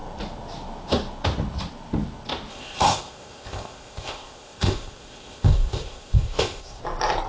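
Steel tweezer tips scraping old glue out of the crystal groove of a silver watch bezel: a string of small, irregular scratches and clicks, the sharpest about two and a half seconds in. The glue is left from a plexi crystal that had been glued in.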